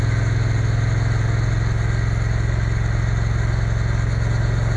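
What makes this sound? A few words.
motorcycle engine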